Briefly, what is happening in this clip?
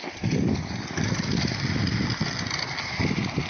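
Outdoor noise on a snowy walk.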